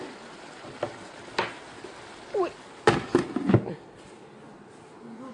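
Offal, onion and carrot frying in an electric skillet, with a steady sizzle and scattered clicks. A glass lid clatters onto the pan in a few sharp knocks about two and a half to three and a half seconds in, and the sizzle is muffled after that.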